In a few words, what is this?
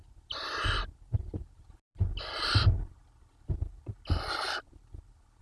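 barn owl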